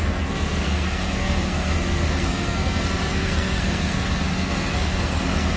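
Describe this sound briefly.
Steady low rumble of road traffic on a snowy street, with no sudden events.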